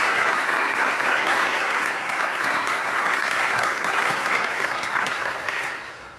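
Audience applauding steadily, dying away about five and a half seconds in.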